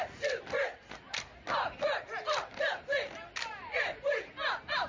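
A squad of cheerleaders shouting a cheer in unison, short high syllables in a quick rhythm, cut through by sharp hand claps.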